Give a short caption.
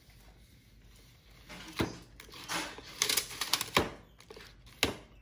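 Steel tape measure handled by a monkey.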